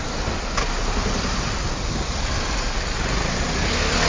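Wind and road noise from a Vespa Primavera 150 scooter filtering through traffic, with its single-cylinder engine running underneath. A single click comes about half a second in, and the engine note comes back up steadily near the end.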